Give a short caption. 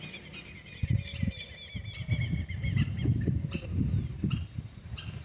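Wild birds calling: many short high chirps.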